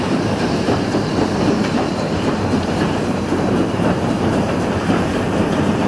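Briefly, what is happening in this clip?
Steady rushing rolling noise of the train crossing a trestle bridge.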